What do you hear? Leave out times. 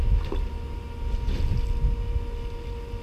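Small engine-driven water pump running steadily with a high hum, over rushing water and low rumble, with a few sharp knocks.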